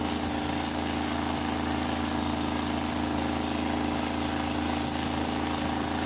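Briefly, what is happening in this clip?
Airplane engine running at high power to drive wind through a metal tunnel onto a fence panel: a loud, steady drone with rushing air, first at 90 mph wind.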